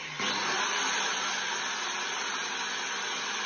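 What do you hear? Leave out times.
A few knocks as a Ryobi biscuit joiner is set on the board.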